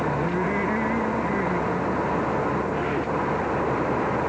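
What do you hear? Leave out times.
Steady jet airliner cabin noise in cruise flight, an even rushing hum with faint voices now and then.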